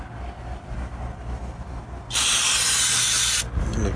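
Aerosol brake cleaner sprayed through its extension straw onto a drum-brake backing plate: one loud hissing burst of just over a second, starting about halfway through, over a steady low hum.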